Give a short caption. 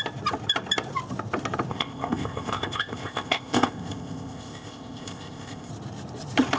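Radiator cooling fan of a 1994–1997 Honda Accord spun by hand, its motor rattling and clicking as the blades coast: the rattle comes from a bad bearing in the fan.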